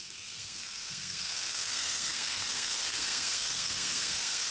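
Water poured into a hot pan of oil-roasted gram flour and semolina, hissing and sizzling as it hits the hot fat. It starts suddenly, builds over the first couple of seconds, then holds as a steady sizzle.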